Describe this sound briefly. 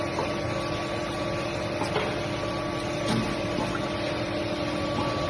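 A mini spray dryer's machinery runs with a steady hum and a constant whine, with a few light knocks and clinks now and then.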